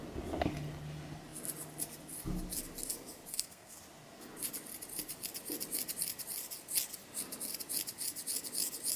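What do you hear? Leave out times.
Long fingernails scratching through hair on a dandruff-flaked scalp: a quick run of short, dry scratching strokes.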